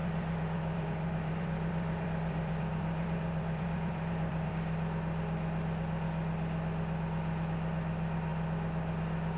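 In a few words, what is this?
tractor engine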